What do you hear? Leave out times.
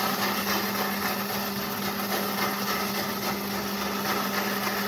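Small metal lathe running steadily with a constant hum, spinning a home-made rotary grater drum while carrot is pressed against its blades, with a continuous grating scrape over the motor.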